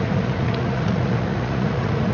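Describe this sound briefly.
A steady low droning hum, like a small fan or motor running.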